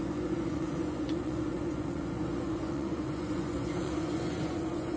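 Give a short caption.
JCB 3DX backhoe loader's diesel engine running steadily as it works the backhoe arm digging soil, a constant hum with a few faint clicks.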